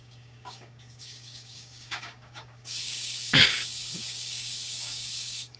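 Aerosol cooking spray hissing steadily for about three seconds as it coats a baking pan, with a sharp knock partway through and light clicks of handling before and after.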